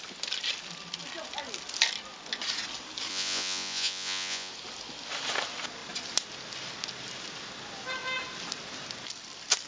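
Street-food stall sounds: a hot griddle sizzling while metal utensils clatter and a spatula scrapes through seeds, with voices in the background. A short beep sounds about eight seconds in.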